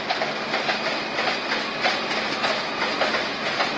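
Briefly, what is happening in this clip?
Automatic plastic cup counting and flow-wrap packaging line running, making a continuous, evenly repeating mechanical clatter over a steady hum.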